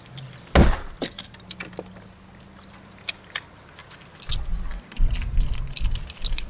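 One sharp knock about half a second in, from gear being handled on a bass boat's deck, then a few faint light ticks. From about four and a half seconds in, irregular low rumbling gusts of wind buffet the microphone.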